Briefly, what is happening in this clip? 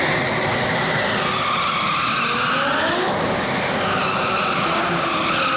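Nissan 200SX drift car's engine revving up and down as it slides through a drift, with the tyres skidding and squealing underneath.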